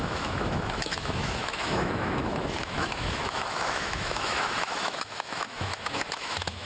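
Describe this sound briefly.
Ice hockey skates scraping and carving the ice, with wind rushing over a worn camera's microphone as the player skates.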